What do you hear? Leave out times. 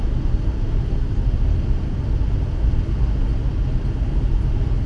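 Steady low rumble of a vehicle cruising on the highway, engine and road noise heard from inside the cab.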